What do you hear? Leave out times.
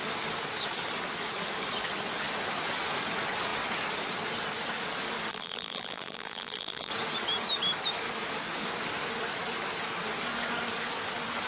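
Steady outdoor ambience of buzzing insects.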